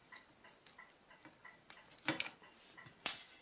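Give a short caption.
Small metallic clicks and clinks of a screwdriver working screws out of the spring-loaded end plate of an Odhner 239 pinwheel calculator's result register, with a loose screw clinking onto a stainless steel tray.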